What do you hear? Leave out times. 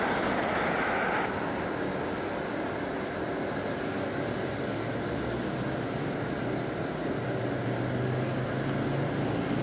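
Road traffic going by.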